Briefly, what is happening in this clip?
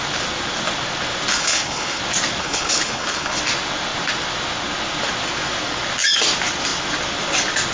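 Hands handling and opening a small cardboard accessory box.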